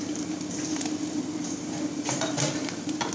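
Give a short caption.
Diced onions sizzling as they sauté in a nonstick pan, with a wooden spoon stirring and knocking against the pan now and then. A steady low hum runs underneath.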